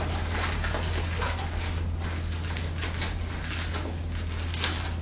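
Clear plastic wrapping crinkling and rustling in irregular crackles as it is handled and pulled off a small plant pot, over a steady low hum.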